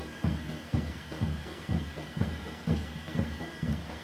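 Footfalls of a large pack of runners in running shoes passing close by on an asphalt road: an irregular series of soft thuds, several a second, over a low hum of moving crowd.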